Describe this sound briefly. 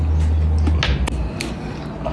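Close-miked eating of saucy adobo chicken drumsticks: biting into and chewing the meat, with scattered wet mouth clicks and smacks over a low rumble that comes and goes.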